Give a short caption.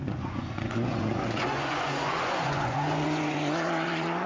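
Rally cars driving past one after another at speed, engines revving hard, the pitch rising and falling.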